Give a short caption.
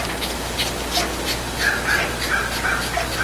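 Small hex driver turning tiny screws into the plastic bearing cap of an RC scale-truck axle: faint, scattered clicks and ticks of metal on plastic.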